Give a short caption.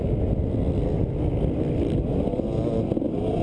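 Motocross bike engine heard from the rider's own bike while racing, its pitch climbing and falling back again and again as the throttle is opened and closed through the corners and straights, over a steady low rumble.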